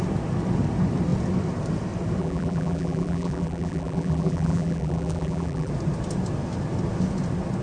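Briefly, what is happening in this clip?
Steady low rumble of a car driving on an asphalt highway, heard from inside the cabin: engine and tyre road noise at cruising speed, with a few faint clicks.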